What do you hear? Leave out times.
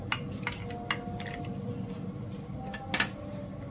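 Scattered sharp clicks of large plastic building bricks being handled, about seven in all.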